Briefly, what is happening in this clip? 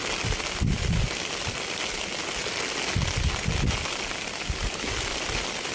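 Steady rain hiss, with short low thumps breaking through now and then.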